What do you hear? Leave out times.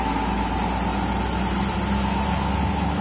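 A 100-litre belt-driven Sonyo air compressor running steadily: its electric motor drives the pump by V-belt, with an even mechanical hum and a steady high whine.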